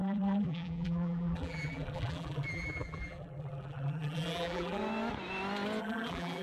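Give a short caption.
Ford Fiesta R5 rally car's turbocharged 1.6-litre four-cylinder engine at full throttle. It rises in pitch again and again, dropping at each quick gear change and lifting off for corners, across several passes.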